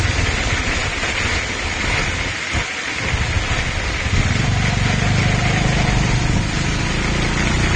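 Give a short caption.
Motorcycle engine of a Cambodian tuk tuk running steadily as it rides along a wet street, with road noise.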